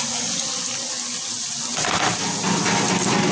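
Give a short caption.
Pakoras shallow-frying in oil on a flat iron tawa, a faint steady sizzle.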